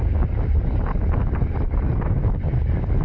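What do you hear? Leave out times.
Strong wind buffeting the microphone: a loud, steady low rumble with a rushing hiss over it.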